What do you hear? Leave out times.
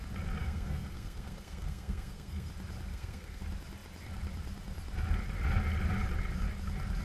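A large flock of geese calling overhead.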